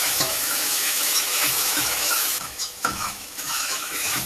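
Chopped onions sizzling as they fry in oil in a stainless steel saucepan, stirred with a metal spatula that scrapes against the pan. The sizzle eases a little about three seconds in, and the separate scrapes of the stirring stand out.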